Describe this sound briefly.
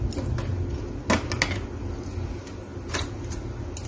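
Metal kitchen tongs clicking and tapping against a plastic tray while turning a piece of raw marinated chicken: a few scattered sharp clicks over a low background hum.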